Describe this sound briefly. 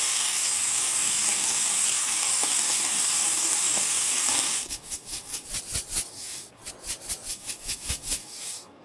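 Small clicks and taps as grapes are pulled from their stems and handled over a metal mesh strainer.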